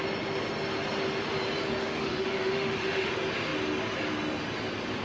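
A vehicle running steadily: engine drone over road noise, its pitch dropping slightly about three and a half seconds in.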